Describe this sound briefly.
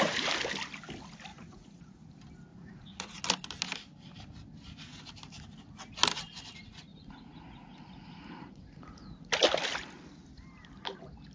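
A hooked bass splashing at the water's surface beside a kayak as it is played on the line. The splashes come in bursts.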